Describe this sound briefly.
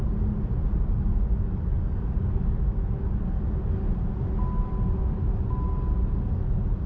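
Steady tyre and wind roar inside the cabin of a Volkswagen ID.3 electric car cruising at motorway speed, with no engine note.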